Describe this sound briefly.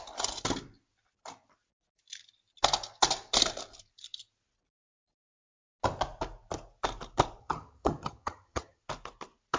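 Hands handling a die-cast Tomica toy car and its small cardboard boxes: irregular clusters of clicks, taps and scrapes, in several bursts separated by short silences.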